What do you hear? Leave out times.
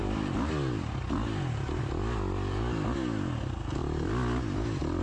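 Off-road dirt bike engine, heard onboard, revving up and down without a break as the bike is ridden hard over a rough, rocky trail, with a few short knocks from the bike over the ground.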